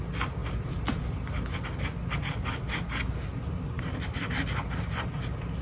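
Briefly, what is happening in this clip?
Felt-tip pen scratching on paper in quick, short scribbled strokes, coming in several faint bursts with pauses between.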